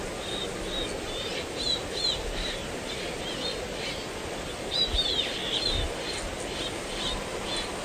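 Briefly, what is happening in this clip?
Small songbirds calling faintly: short, high chirps repeated many times, in little clusters, over quiet outdoor background noise.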